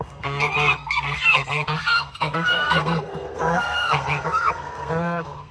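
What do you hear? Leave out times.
Domestic geese honking repeatedly.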